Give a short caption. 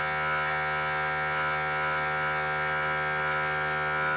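A children's battery electric toothbrush buzzing steadily as it lies in an aluminium foil takeaway tray floating on water; its vibration is what pushes the tray along as a boat.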